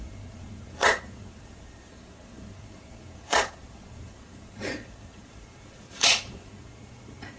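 One person clapping slowly: three sharp, loud hand claps spaced about two and a half seconds apart, with two fainter claps between and after them.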